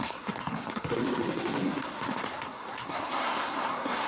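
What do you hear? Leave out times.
Rifle and machine-gun fire in a firefight drill.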